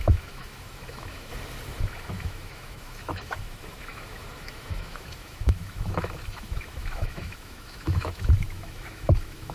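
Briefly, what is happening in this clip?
A Kevlar/carbon-fibre sea kayak under way on open water.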